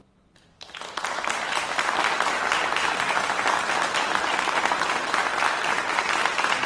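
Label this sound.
audience applause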